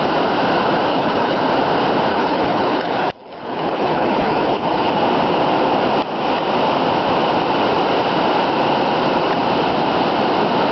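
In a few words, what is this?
ocean waves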